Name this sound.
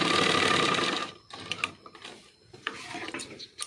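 sewing machine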